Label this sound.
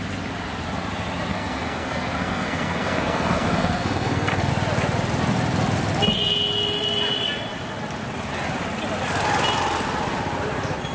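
street traffic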